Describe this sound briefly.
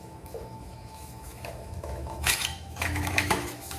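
White paperboard box insert being handled and unfolded.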